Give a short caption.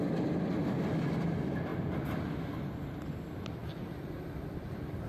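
Medusa, a Bolliger & Mabillard floorless steel roller coaster, with its train rumbling along the track, swelling as it passes close and easing off as it moves away.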